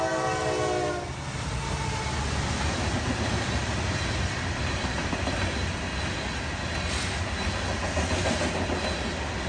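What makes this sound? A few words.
freight train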